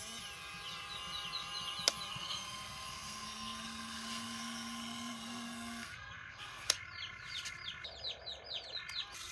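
Electric motors of a Huina remote-control excavator whining as the boom, arm and bucket move, the pitch stepping as one motion stops and another starts, with two sharp clicks. Birds chirp in the background.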